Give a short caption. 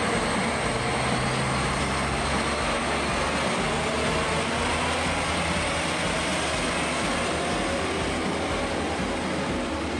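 Small Rhätische Bahn diesel shunting tractor running steadily as it hauls a flat wagon with a container along the track, its engine and the wheels rolling on the rails.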